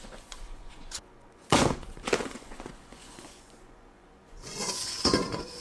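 Kitchen handling sounds: a few sharp knocks and clinks of dishes or utensils, the loudest about one and a half seconds in, then a short burst of clatter near the end.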